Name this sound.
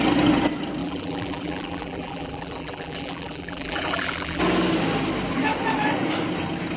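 bulldozer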